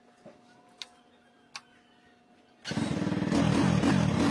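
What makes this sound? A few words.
motorcycle engine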